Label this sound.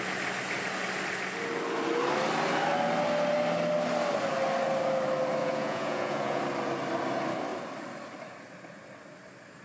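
car engine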